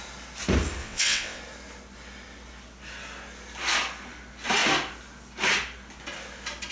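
A weighted bag set down on a hard floor: a heavy thud about half a second in, followed closely by a sharp knock. Three softer, short noisy sounds follow about a second apart.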